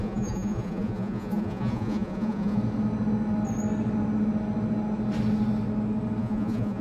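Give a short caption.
Tower crane's electric drives running, heard from the operator's cab: a steady machine hum with a low whine that swells a little now and then as the crane slews round.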